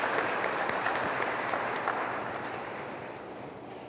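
Audience applauding, the clapping dying away over the last two seconds.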